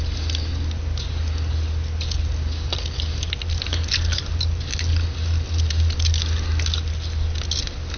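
Wet squishing and sticky crackling of raw chicken wing meat and skin being worked down along the bone with the fingers, loosening the bone. Irregular small clicks and crackles run on throughout.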